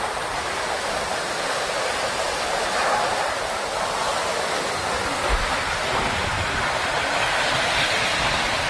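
Sea surf washing onto a beach: a steady rush of breaking waves, swelling a little every few seconds.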